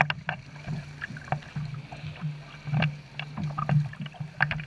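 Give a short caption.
Boat under way on choppy water: a steady low engine drone with frequent irregular splashes and slaps of water.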